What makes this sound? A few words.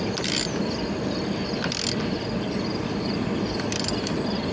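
train horn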